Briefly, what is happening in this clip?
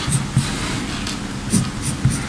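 Colored pencil drawing on sketchbook paper.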